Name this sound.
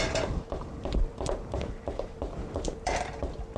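spoon stirring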